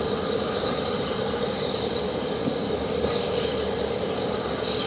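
Steady mechanical drone with a constant mid-pitched hum and a faint high whine, unbroken throughout.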